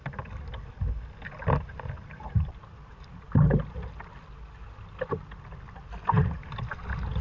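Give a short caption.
Sea kayak being paddled: irregular splashes of the paddle blades and water slapping against the hull, over a low rumble of water and air on the microphone.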